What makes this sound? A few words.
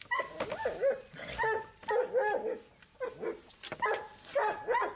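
dog, kitchen knife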